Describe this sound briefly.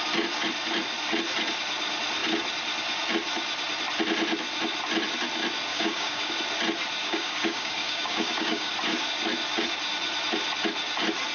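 Electric drain-cleaning machine running on a grease-clogged kitchen drain line.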